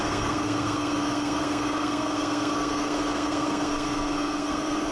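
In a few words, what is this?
engine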